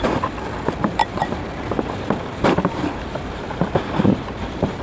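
Paper pages of a booklet being handled and turned: a scatter of small clicks and short rustles, the longest rustle about two and a half seconds in.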